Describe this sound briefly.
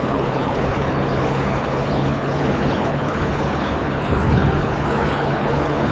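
Steady outdoor background noise.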